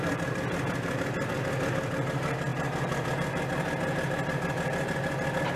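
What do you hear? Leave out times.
Modified pulling tractor's engine idling at a steady, unchanging speed.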